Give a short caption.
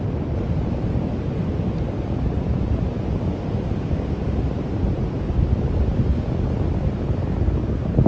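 Wind buffeting the microphone over the steady wash of sea surf.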